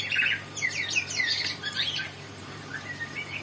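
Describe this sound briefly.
A bird or birds singing in a tree.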